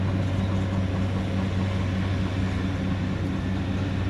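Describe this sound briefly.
Tractor's diesel engine running with a steady low drone as it pulls a Vermeer round baler through windrowed hay.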